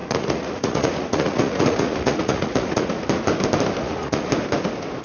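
Fireworks display going off overhead: rapid sharp cracks and bangs, several a second, over a steady noisy background.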